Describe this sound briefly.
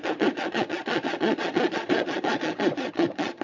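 A saw cutting through a carpeted floor hatch panel with a corrugated-cardboard core and plaster-like skins, in fast, steady strokes.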